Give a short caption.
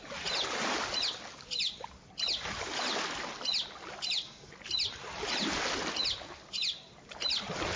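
Paddle strokes in water from a stand-up paddle board.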